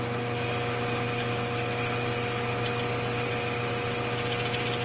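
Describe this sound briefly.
1952 Shopsmith 10ER running with a steady hum: its AC motor turns at a constant 1725 RPM while the factory speed changer is cranked down on low range, slowing the headstock spindle.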